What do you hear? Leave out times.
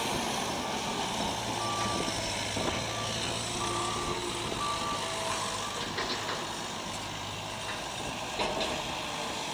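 Farm machinery running: the engines of a JCB telehandler and a tractor working.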